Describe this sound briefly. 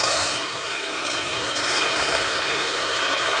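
Electric hand mixer running steadily, its beaters whipping a thick pudding and whipped-cream mixture in a metal pot, with a few brief louder rasps as the beaters catch the pot.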